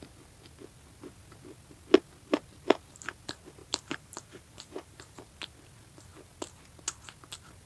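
Baked clay being chewed: a run of short, irregular crunches, mostly faint, with a few sharper, louder crunches about two to three seconds in.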